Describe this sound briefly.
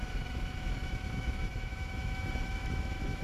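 2009 Zero MX electric motorcycle under way at speed, geared with a 22-tooth sprocket: a steady high whine from the electric motor and chain drive, over loud wind rumble on the microphone.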